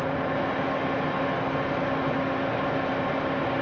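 Steady machinery hum with several held tones, even and unchanging throughout, like an electric motor or machine drive running.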